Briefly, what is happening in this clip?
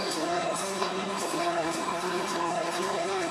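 YC1650-5C flexographic printing press running.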